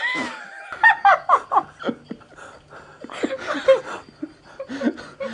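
People laughing: a high-pitched squeal-like laugh, then a quick run of short giggles, and more laughter around the middle.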